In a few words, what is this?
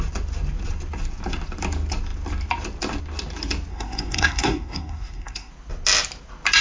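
screwdriver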